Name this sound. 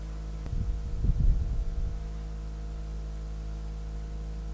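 hum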